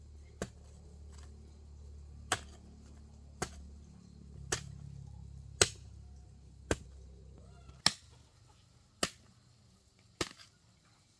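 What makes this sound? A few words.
hoe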